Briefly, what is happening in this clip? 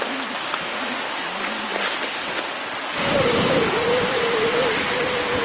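Backpack being packed and strapped up: fabric handling and a series of sharp clicks from plastic buckles and straps over a steady hiss.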